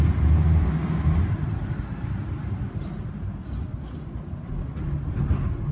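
Garbage truck's diesel engine running some way off, a low steady rumble that fades somewhat in the middle and builds again near the end.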